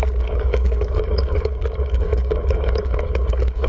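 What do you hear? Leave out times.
Wind rumble on the microphone of a GoPro riding along on a mountain bike down a dirt road, with tyre noise on the loose gravel and frequent small knocks and rattles from bumps.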